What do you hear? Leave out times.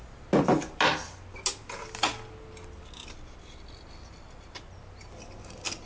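A green rotary telephone and a brush being handled on a wooden desk.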